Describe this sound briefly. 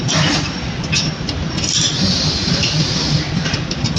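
Hands handling metal bike parts and tools: scattered clicks, light metallic clinks and rustling.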